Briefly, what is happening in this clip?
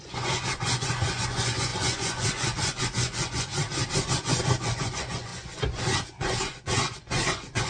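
Stiff-bristled scrub brush scrubbing the wet shell of a puffer jacket in rapid back-and-forth strokes, with a few short pauses.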